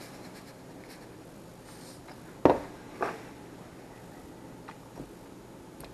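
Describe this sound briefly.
Kitchen handling sounds while fish pieces are dredged in breading: faint scratching and rustling of hands in the bowls, with a few knocks of a bowl set down on the counter.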